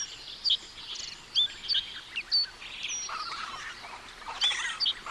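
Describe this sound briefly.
Small birds chirping and calling, with many short high notes and whistles overlapping over a steady background hiss.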